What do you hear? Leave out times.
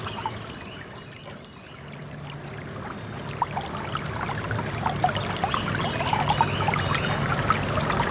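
Shallow river water flowing and trickling, with small splashes.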